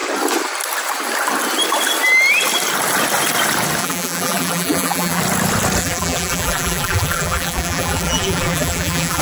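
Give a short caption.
Water splashing and churning on a river, as on a pedal-driven water cycle.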